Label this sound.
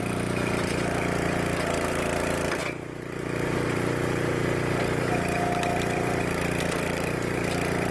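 log splitter engine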